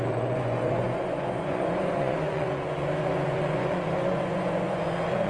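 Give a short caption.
DJI Phantom quadcopter's motors and propellers whining steadily, heard from the camera on the drone itself, the pitch stepping up and down as the motor speeds change.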